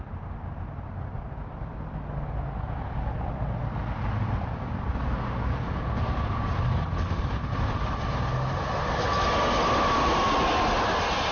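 EP2K DC passenger electric locomotive hauling a passenger train, approaching and passing close by. The rumble of wheels on rail grows steadily louder and peaks about nine seconds in as the locomotive goes by, with a whine that drops slightly in pitch as it passes.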